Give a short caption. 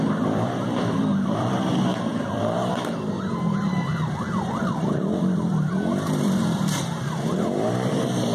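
A group of motorcycle engines running together at low speed, many pitches rising and falling over one another as the bikes throttle up and ease off.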